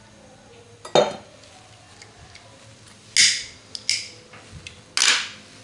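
Disposable lighter struck twice, two crisp clicks a little under a second apart, as it lights a small brass lamp's wick. A duller knock comes about half a second in, and a louder clatter near the end as the plastic lighter is put down on the wooden table.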